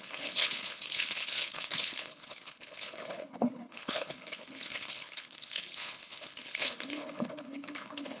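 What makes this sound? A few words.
foil wrapper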